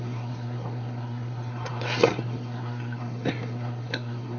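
Eating rice porridge with a metal spoon: small clicks of the spoon against the bowl, and a short wet slurp of porridge about two seconds in. A steady low hum runs underneath.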